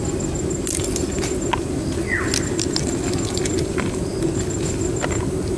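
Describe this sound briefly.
Fresh green pea pods being split open by hand: scattered small snaps and clicks.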